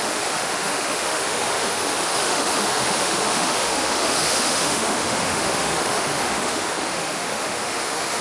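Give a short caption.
Sea surf washing and breaking over shoreline rocks close by.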